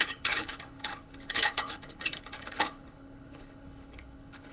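Clicks and light rattling as a PC Engines APU2E4 circuit board is slid into its red metal case and the case is handled, a busy run of sharp clicks over the first three seconds.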